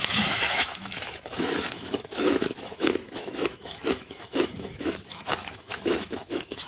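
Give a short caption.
Pink shaved ice being bitten and chewed, a dense run of rapid crisp crunches and crackles.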